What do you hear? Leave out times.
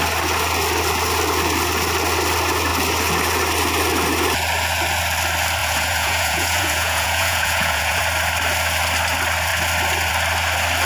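Combine harvester running while cutting crop: a steady, dense mechanical noise over a constant low engine hum.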